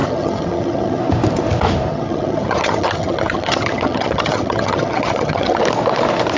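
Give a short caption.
Packaging being handled as a box is opened: irregular crinkling, rustling and sharp clicks and knocks, over a steady background hum.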